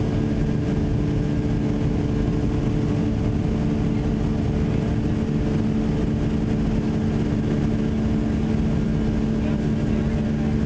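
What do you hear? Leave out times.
Boeing 757-200 jet engine noise heard inside the cabin beside the wing while taxiing.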